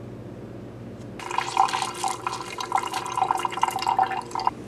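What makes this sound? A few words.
water tap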